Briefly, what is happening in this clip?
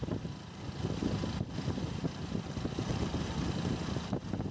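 Motorcycle ridden at cruising speed on a concrete road: a steady, loud rush of engine, tyre and wind noise.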